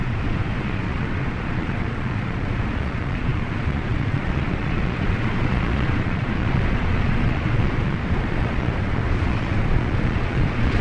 Fishermans Bothy, Isle of Mull, UK - Raging storm from inside bothy on Kilfinichen Bay
I awoke to the wonderful sound of a storm raging outside the bothy I was staying in, with the dying embers from the wood burning stove to keep warm it was a delight to listen to. Sony M10 boundary array.
11 November 2019, 05:24